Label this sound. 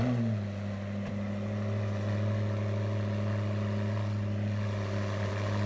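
car engine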